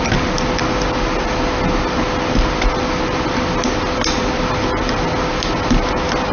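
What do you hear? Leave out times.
Lock pick and tension tool clicking against a dimple lock during picking: about nine light, irregular metallic ticks, over a faint steady hum.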